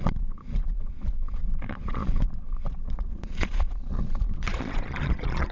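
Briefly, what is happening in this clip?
Windsurf board planing fast across choppy water: a steady low wind rumble on the microphone under rushing water and hissing surges of spray.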